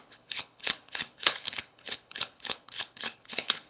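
Tarot deck shuffled by hand, packets of cards lifted and dropped from one hand onto the other: a quick run of soft card slaps and riffles, about three or four a second.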